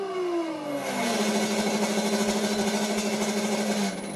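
Three-phase electric motor run from a variable frequency drive, its whine falling in pitch as the drive ramps down, then holding a steady lower whine under a loud rushing hiss. It stops abruptly near the end, at about 20 Hz, the speed where this drive has been cutting out with an error 6.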